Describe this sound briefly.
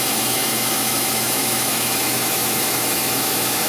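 Metal lathe running steadily at speed with a constant whine while a turning tool takes a light cut along the steel wheel arbor's taper, fed by cranking the compound slide.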